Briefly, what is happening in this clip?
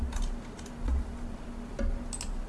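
A few scattered computer keyboard keystrokes and mouse clicks, irregularly spaced, over a faint steady hum.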